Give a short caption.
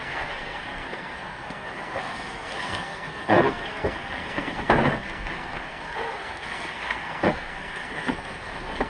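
A wooden gulet on its steel launch cradle sliding down a boatyard slipway: a steady noise with wind on the microphone, broken by several short loud sounds.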